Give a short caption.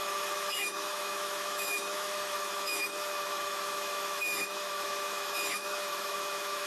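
Table saw running with a steady motor tone and regular ticks.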